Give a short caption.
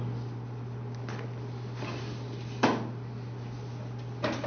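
A few short, sharp knocks and scrapes from a cardboard box costume being handled and lifted.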